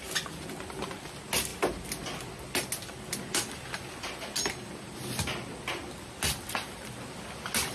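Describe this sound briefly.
Machete chopping dried coconut palm frond stalks into firewood.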